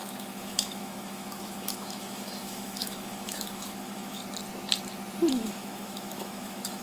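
A person chewing food: faint, scattered wet mouth clicks. About five seconds in comes a short falling 'mm' from the eater.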